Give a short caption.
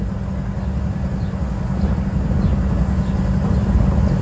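GE Dash 9-44CW diesel locomotive with a V16 engine, standing and idling with a steady low rumble.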